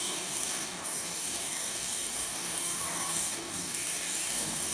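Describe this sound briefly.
Metal-chip briquetting line running: a steady motor hum from the hydraulic power units under a scraping, rattling noise of metal turnings on the chip conveyor.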